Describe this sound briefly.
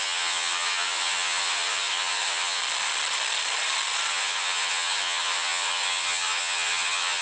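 Loud, steady high-pitched hiss like static noise, unchanging throughout.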